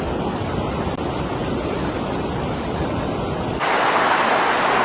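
Steady rush of fast-flowing floodwater. About four seconds in it changes abruptly to a brighter, hissier rush.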